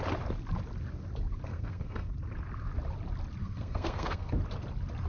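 Wind rumbling on the microphone over water lapping against the hull of a drifting boat, with two short knocks a little past three and a half seconds in.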